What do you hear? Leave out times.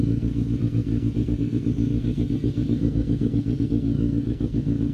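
Kawasaki Z900's inline-four with an SC Project exhaust, cold-started.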